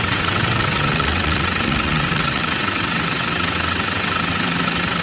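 A motor running steadily at an even level, with a faint high whine above its low hum.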